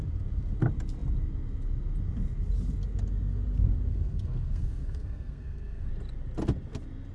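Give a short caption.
Car running, heard from inside the cabin: a steady low engine and road rumble with a few sharp clicks and knocks.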